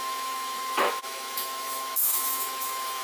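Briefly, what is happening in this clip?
A power miter saw finishing a cut in wood.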